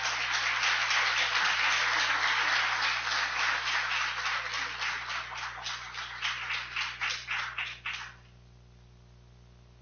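Audience applauding, thinning to a few scattered claps and stopping about a second before the end.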